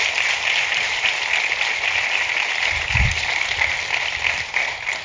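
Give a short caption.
Audience applauding steadily, starting and stopping abruptly.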